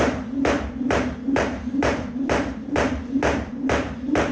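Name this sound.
jump rope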